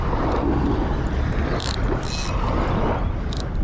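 Spinning reel's drag clicking in several short bursts as line is pulled off against it, testing the drag setting.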